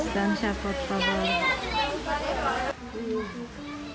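People's voices talking, with no other clear sound; the background drops abruptly and becomes quieter about three seconds in.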